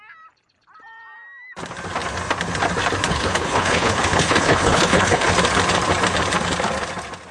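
A loud, dense rapid rattling clatter starts suddenly about one and a half seconds in and cuts off shortly before the end. It is preceded by faint pitched gliding tones.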